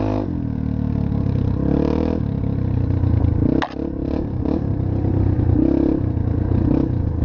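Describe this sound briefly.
2005 Yamaha TT-R230's single-cylinder four-stroke engine running through an exhaust with the baffle removed, its revs rising and falling as the bike is ridden along a trail, with sharp knocks now and then.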